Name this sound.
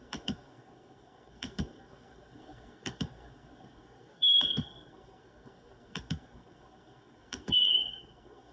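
computer mouse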